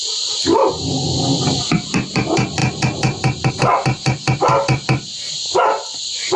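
A dog barking: a short call, then a fast, even run of barks, about five or six a second, for about three seconds, and two more single barks near the end.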